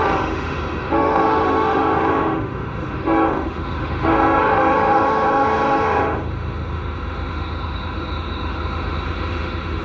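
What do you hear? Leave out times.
BNSF freight train's diesel locomotives running with a steady low drone. The lead locomotive's multi-note horn sounds long, long, short, long.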